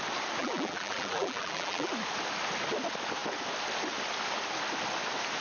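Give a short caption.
Steady rushing noise of a small motorboat under way: water rushing along the hull mixed with wind buffeting the microphone.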